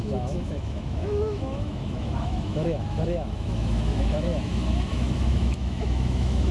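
Motorcade of police escort motorcycles and cars driving past, a steady engine and tyre rumble that grows louder in the second half.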